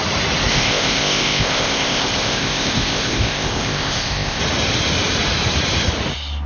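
Compressed air blowing off from an Ingersoll Rand 185 towable air compressor: a loud, steady hiss that cuts off about six seconds in, leaving the compressor's John Deere engine running.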